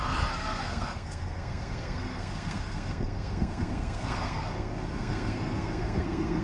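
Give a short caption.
Vehicle engine running, its low rumble rising and falling in strength, with a few short, sharp sounds over it.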